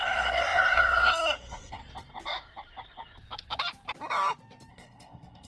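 Rooster crowing once, a long held call of about a second and a half that falls slightly at the end, followed by hens clucking and a shorter call about three and a half seconds in.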